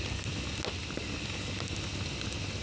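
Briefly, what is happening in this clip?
Wood campfire crackling.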